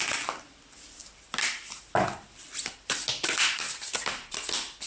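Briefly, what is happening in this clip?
A deck of tarot cards shuffled by hand: a run of quick, irregular papery swishes and taps.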